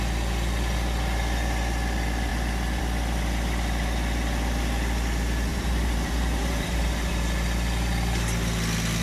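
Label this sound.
tractor engine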